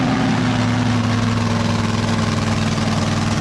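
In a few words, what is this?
boat engine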